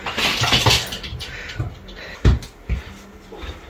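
A cat scuffling and rolling on a bristly doormat while it wrestles a small toy: a rustling scratch for about a second. Two dull thumps follow, about half a second apart.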